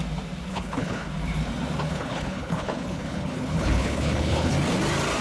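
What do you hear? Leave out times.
Rock crawler's engine running at low revs as it crawls over boulders, with scattered light clicks.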